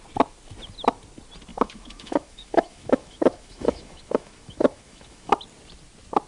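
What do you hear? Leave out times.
Broody Icelandic hen clucking steadily to her chicks.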